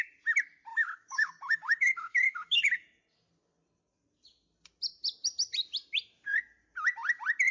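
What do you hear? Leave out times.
White-rumped shama (murai batu) singing loud, rapid phrases of sliding whistles and chattering notes.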